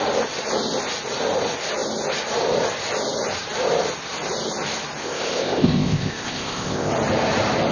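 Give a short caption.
Steady hiss of a pressure washer's water jet spraying onto a truck.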